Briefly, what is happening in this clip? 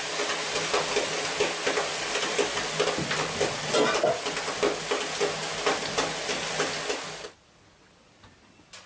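Water hissing and sizzling off the hot stones of a wood-fired sauna stove, a steady hiss with many small crackles.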